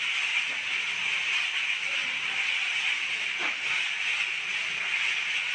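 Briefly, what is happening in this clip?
Steady loud hissing fizz from a chemical bath as a basket of steel bolts is dipped and worked in it.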